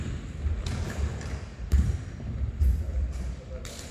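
Ball thuds from a futsal ball being kicked and bouncing, five sharp knocks about a second apart, echoing in a large sports hall over a low rumble of hall noise.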